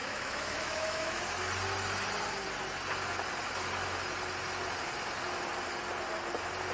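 Unimog U 5000's four-cylinder turbodiesel running steadily at low revs as the truck drives slowly over gravel, a deep even hum with a faint tone drifting a little in pitch.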